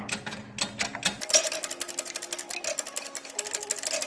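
A press being worked to compress a downhill bicycle fork's stiff coil spring and push the rod bolt through, making rapid, steady mechanical clicking.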